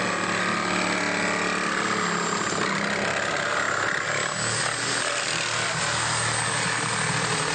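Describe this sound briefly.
Power tool running continuously as it cuts through a refrigerator's sheet-metal cabinet, its pitch wavering under load.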